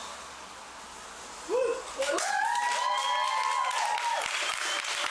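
Audience applause breaks out about one and a half seconds in: steady hand clapping, with one voice cheering a long, rising "whoo" over it for a couple of seconds.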